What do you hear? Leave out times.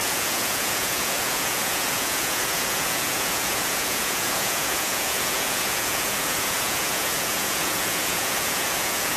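Water falling in thin streams down a rock wall into an aquarium pool: a steady, even hiss that does not change.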